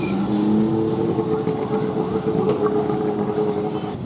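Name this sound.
vehicle engine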